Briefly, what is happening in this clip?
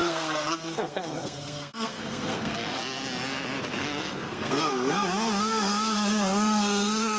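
Two-stroke motocross bike engines revving hard, the pitch rising and falling as riders work the throttle and shift.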